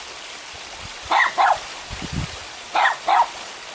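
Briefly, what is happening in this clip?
A dog barking in short, sharp barks, mostly in pairs, about nine in all.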